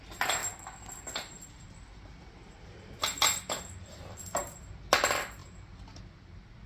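Small plastic balls clattering and rattling around a wooden circular track toy as a kitten swats at them: about five short clatters, the loudest near the end.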